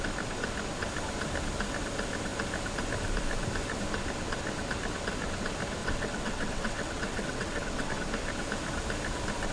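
Small low temperature differential beta Stirling engine running on the heat of a hot cup of tea, its flywheel spinning and its linkage making a fast, even ticking.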